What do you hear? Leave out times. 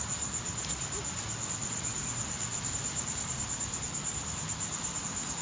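Steady, high-pitched trilling chorus of insects, with a low rumble underneath.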